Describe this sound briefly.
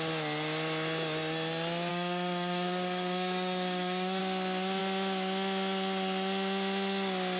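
STIHL MS251 two-stroke chainsaw revving up and cutting at full throttle through a dead tree trunk, its pitch sagging now and then under load.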